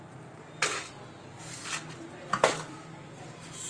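Whole spices dropped into a metal pot of water: three sharp taps or small plops about a second apart, the last the loudest, over a faint steady hum.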